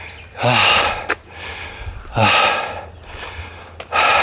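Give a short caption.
A person breathing hard from climbing a steep hill under a heavy pack.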